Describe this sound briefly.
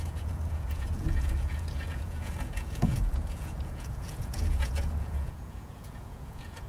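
A twisted rope being worked against a wooden pole and a hanging clay bowl.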